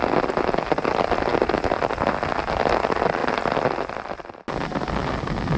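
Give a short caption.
Heavy rain pattering on an umbrella overhead: a dense, steady patter of drops that really is coming down.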